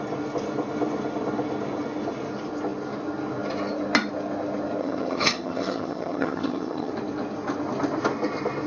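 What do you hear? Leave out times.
Drill press running with a steady hum while a twist drill bores holes through an aluminium bracket.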